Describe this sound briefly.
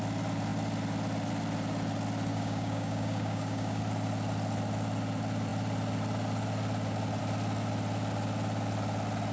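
Minneapolis-Moline tractor engine running loud and steady under load as it pulls a weight-transfer sled, holding one constant pitch with no revving up or down.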